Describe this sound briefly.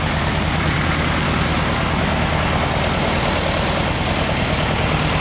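Steady low hum of motor vehicle engines, as from nearby road traffic, under a constant rushing background noise; no duck calls are heard.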